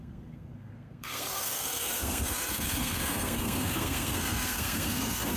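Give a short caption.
Handheld electric saw cutting through a plank of karungali (black ebony) hardwood.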